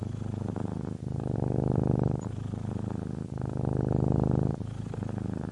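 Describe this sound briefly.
Domestic cat purring.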